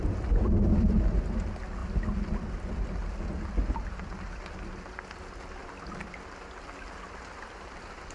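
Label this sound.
rain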